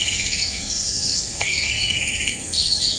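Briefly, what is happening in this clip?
Wild birds calling.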